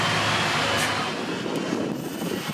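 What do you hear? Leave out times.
Diesel locomotive engine running down the track.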